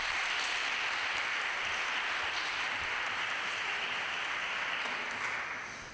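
An audience applauding, steady and then dying away near the end.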